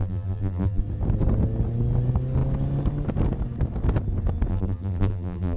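Wind buffeting the microphone in the open cockpit of a moving 1993 Mazda MX-5 Miata, over the road rumble of the car. About a second in, the 1.6-litre four-cylinder engine's note climbs as the car accelerates, then drops away about three seconds in.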